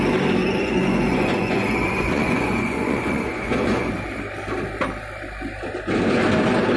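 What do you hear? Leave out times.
Mahindra tractor's diesel engine running under load as it tows a trailer full of earth.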